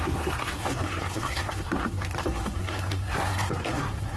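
Water sloshing and splashing in an old black bucket as it is stirred by hand with a stick, with scattered light knocks of the stick against the bucket.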